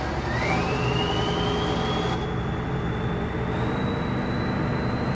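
Kirovets K700A's V8 diesel running under PTO drive, turning the slurry tanker's pump dry with no load. Engine speed rises right at the start, and a high whine from the PTO drive climbs in pitch over about two and a half seconds, then holds steady.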